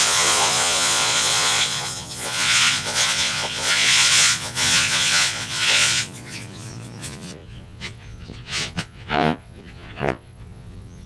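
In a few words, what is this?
running water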